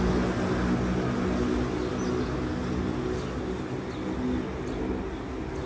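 Steady rumble of road traffic with a low engine hum. Faint, short high calls of a black bulbul come through it a few times.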